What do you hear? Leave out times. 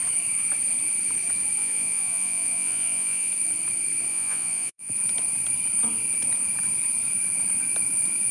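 Steady high-pitched insect drone, like crickets or cicadas chirring in garden vegetation.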